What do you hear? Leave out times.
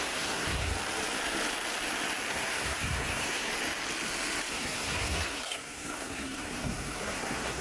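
Potato slices deep-frying in a wide pan of hot oil.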